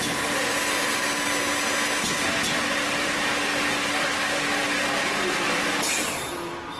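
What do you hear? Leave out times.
Automatic tyre-changing machine running its cycle on a balloon tyre: motors whine.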